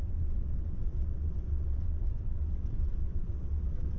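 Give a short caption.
Steady low rumble of a Mercedes-Benz car driving along, heard from inside the cabin: road and engine noise.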